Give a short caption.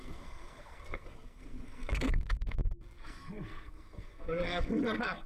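A person jumping into the sea with the camera.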